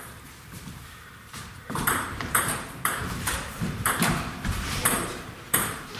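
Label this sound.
table tennis ball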